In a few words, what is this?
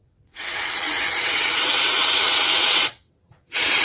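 aerosol can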